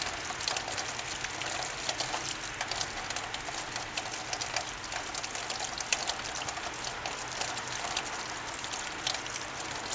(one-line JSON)
{"title": "Norrmalm, Stockholm - Rain in Vasagatan", "date": "2016-08-04 17:00:00", "description": "Sound of rain through outer pipes\nSo de la pluja a través de canonades exteriors\nSonido de la lluvia a través de cañerias exteriores", "latitude": "59.33", "longitude": "18.06", "altitude": "23", "timezone": "Europe/Stockholm"}